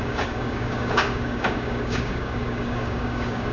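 Steady electrical hum of a running kitchen appliance, with a handful of light clicks and taps scattered through.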